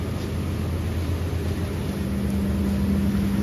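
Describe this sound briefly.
Steady low drone of running factory machinery around a wood-fired steam boiler.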